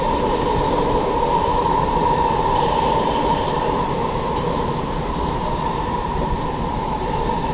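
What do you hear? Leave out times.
Inside a metro train carriage in motion: the steady rumble of the car running on the rails, with a constant whine over it.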